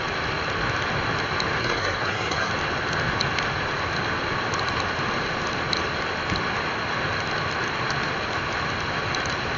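Steady rushing wind and road noise from a moving motorcycle, with a few faint ticks.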